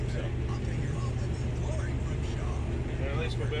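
Steady hum of a Case IH 5088 combine's engine and threshing machinery running while harvesting soybeans, heard from inside the cab.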